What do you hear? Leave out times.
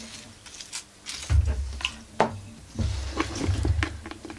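Metal hand tools and chainsaw parts being handled on a workbench: irregular clinks, clicks and knocks, with dull thumps as things are set down and picked up.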